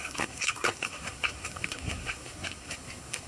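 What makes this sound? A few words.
chewing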